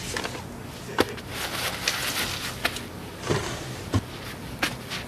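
About half a dozen light knocks and clicks, spread unevenly, with a soft rustle about a second in: objects being handled, as when something is fetched from a kitchen drawer or cupboard.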